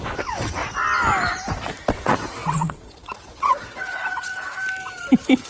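Puppy giving high chirping squeaks as it runs, with footsteps crunching on gravel throughout.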